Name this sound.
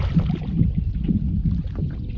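fish splash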